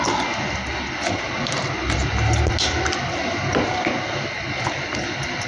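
A spoon stirring chopped vegetables through a thick yogurt marinade in a ceramic bowl, with scattered light clicks of the spoon against the bowl; the sharpest comes a little before halfway.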